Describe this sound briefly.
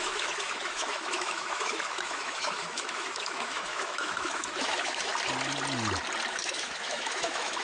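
Water flowing and trickling steadily, with occasional faint clicks.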